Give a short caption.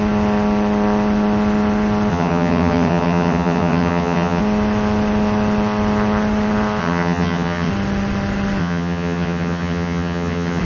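Engine of a radio-controlled T-28 Trojan model plane, heard from an onboard camera.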